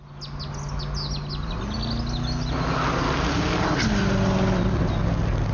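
A sports car's engine running on the road, getting louder; its note rises about two seconds in and drops about four seconds in. Birds chirp faintly in the first few seconds.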